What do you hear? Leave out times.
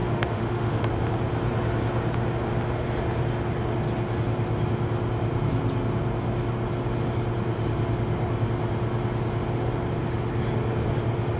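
A steady low mechanical hum with a constant tone above it, and a few faint clicks.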